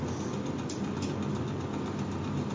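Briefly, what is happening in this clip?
A 1961 Schindler elevator running.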